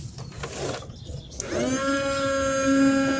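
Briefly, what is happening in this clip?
Toy garbage trucks being worked: plastic parts and mechanisms clicking and ratcheting.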